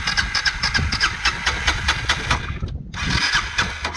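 Electric starter cranking a dual-sport motorcycle engine in two tries: about three seconds of cranking, a brief stop, then about a second more.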